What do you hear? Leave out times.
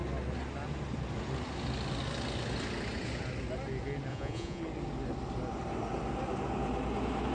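Slow, congested road traffic: cars, trucks and scooters running past, with car horns sounding now and then.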